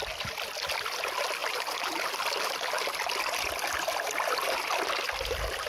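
A small stream at a mountain lake's outlet, running and trickling over rocks with a steady babble.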